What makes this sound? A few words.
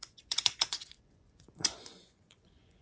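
handling noise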